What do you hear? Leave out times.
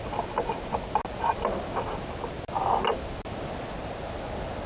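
Small metal model-engine parts being handled by hand: scattered light clicks and taps of steel and brass pieces against each other and the metal base plate.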